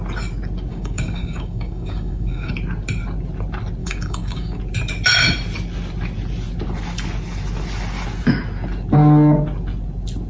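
A metal fork clicking and scraping against a plate, with chewing in between. One sharp, ringing clink comes about halfway through, and a short hummed "mm" comes near the end.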